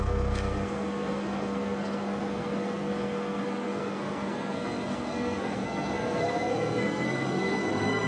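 Southeastern Class 375 Electrostar electric multiple unit moving slowly past at the platform, with a steady electrical hum and whine. Near the end its traction-motor whine starts rising in pitch as the train picks up speed.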